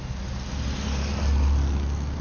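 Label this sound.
car engine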